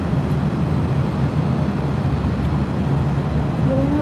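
Steady low background rumble of city traffic, with no distinct events.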